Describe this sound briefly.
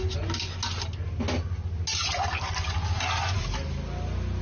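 Steel spoon stirring rice and watery broth in an aluminium pot, with intermittent scrapes and clinks of metal on the pot.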